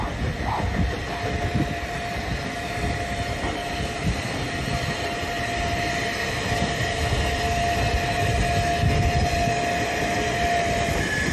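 Narrow-gauge steam train moving slowly through the station: a steady low rumble with a long, even, high squeal, which gives way near the end to a higher squeal.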